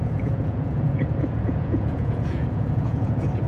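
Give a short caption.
Steady low rumble of a city bus's engine and running gear heard from inside the cabin.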